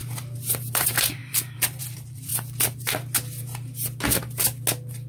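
A deck of tarot cards shuffled by hand: about a dozen irregular crisp card snaps and slides over several seconds. A steady low hum runs underneath.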